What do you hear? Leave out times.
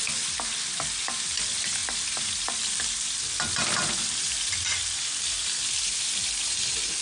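Tomatoes and onions sizzling in a hot metal wok.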